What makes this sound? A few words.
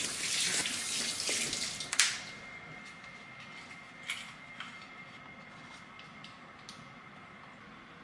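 kitchen faucet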